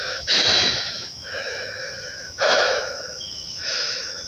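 A person breathing heavily in and out close to the microphone, a breath about every second, some louder than others, as from effort.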